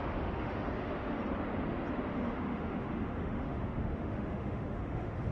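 Jet engines of a Boeing 777 airliner as it flares and touches down: a steady rushing noise, heard from a distance.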